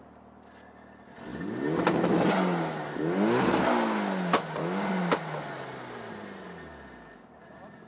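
Turbocharged, modified Mitsubishi Lancer revved through its aftermarket exhaust: idling, then three quick free-revs about a second in, each rising and falling, with a few sharp pops from the exhaust. The revs then wind down to idle.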